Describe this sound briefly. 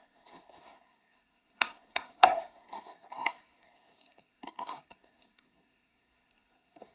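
Black plastic case of a 12 V wall-plug charger being pried apart with pliers: irregular sharp cracks, snaps and clicks as the case seams give way, with short stretches of scraping between them.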